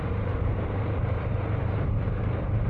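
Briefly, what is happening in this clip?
Yamaha X-Max 250 scooter's single-cylinder four-stroke engine running at low, fairly steady revs while ridden slowly, heard loud and close from on board, with small rises and falls in pitch as the throttle changes.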